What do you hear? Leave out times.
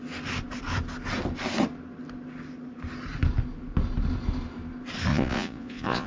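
Kitchen knife slicing through the rind and flesh of grapefruit and oranges on a wooden cutting board, with scraping strokes and several sharp knocks as the blade meets the board, over a steady low hum.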